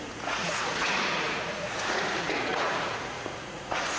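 Ice hockey skates scraping across the ice, then a stick striking a puck for a shot near the end.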